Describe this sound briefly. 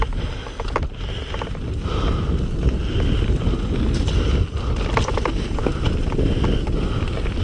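Mountain bike descending a trail: steady wind buffeting on the microphone over the rumble and rattle of tyres and frame on rough ground, with scattered knocks.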